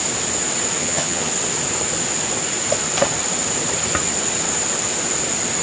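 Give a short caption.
A steady high-pitched chorus of insects.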